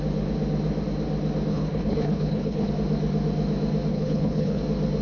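Steady low drone of a fishing trawler's engines and machinery, heard inside the wheelhouse, with a faint high whine over it.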